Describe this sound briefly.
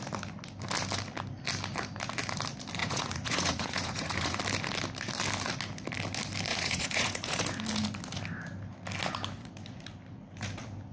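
Plastic cake packets crinkling as they are handled and torn open.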